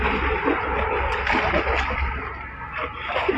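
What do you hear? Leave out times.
Irregular splashing and sloshing of water at a woven bamboo fish trap set in a flowing drain outlet, as hands work at the trap in the water.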